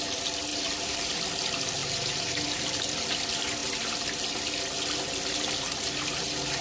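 Water gushing steadily out of a water tank's drain pipe and splashing onto wet concrete as the tank is drained.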